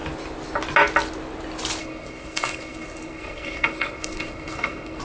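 Eating sounds from several people eating with their hands: scattered small clicks, smacks and squishes of food being picked up and chewed, with one sharper click about a second in, over a faint steady hum.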